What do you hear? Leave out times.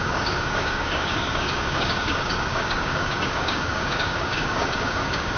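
Fasco Vanity Fair ceiling fan, its flywheel broken and housing loose, running very slowly on low.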